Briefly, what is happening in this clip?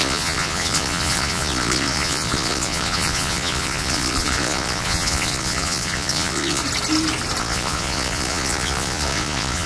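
Steady outdoor background noise.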